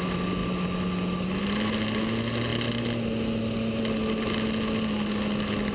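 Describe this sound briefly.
Model airplane's motor heard from on board in flight, running steadily with a hum of air rushing past.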